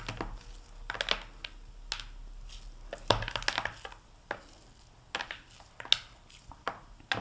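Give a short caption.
Hands scraping up crumbly pecan pie ball mixture in a large mixing bowl and pressing and rolling it into a ball: irregular crunching and rustling with scattered clicks and a few soft knocks.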